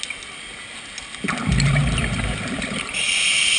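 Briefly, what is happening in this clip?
Scuba diver's breathing through a regulator, heard underwater through the camera housing.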